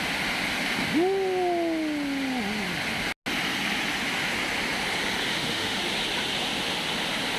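Steady rush of a small waterfall spilling over rock ledges into a stream. About half a second in, a single long call rises sharply and then slowly falls in pitch for about a second and a half. Midway the audio cuts out for a split second.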